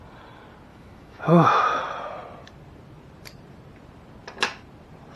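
A man's loud, weary sigh about one and a half seconds in, falling in pitch and fading out, after the strain of tightening a long run of stiff bolts. A few sharp clicks follow.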